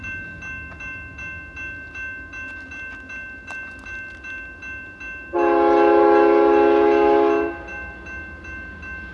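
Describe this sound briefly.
BNSF freight locomotive horn sounding the grade-crossing signal as the train approaches: long, long, short, long, each blast a loud multi-note chord.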